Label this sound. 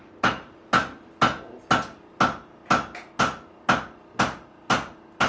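hammer on anvil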